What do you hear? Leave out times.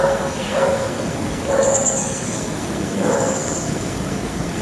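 A dog barking repeatedly in bouts of several barks, over a steady high insect trill.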